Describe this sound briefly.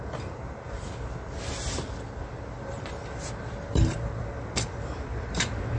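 A long-handled garden hoe chopping into soil.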